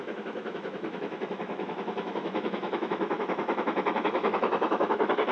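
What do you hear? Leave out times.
Steam locomotive working hard with a train, its exhaust beats coming rapidly over the running gear.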